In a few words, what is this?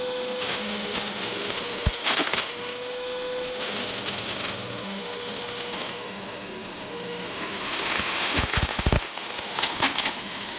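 vacuum cleaner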